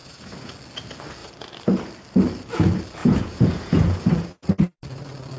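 A run of about eight dull, low thumps, a few to a second, starting about one and a half seconds in, like heavy steps or knocks near the phone's microphone. The sound drops out completely for a moment just after them.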